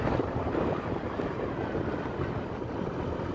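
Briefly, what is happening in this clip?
Motorcycle engine running while riding along a street, with wind rushing over the microphone.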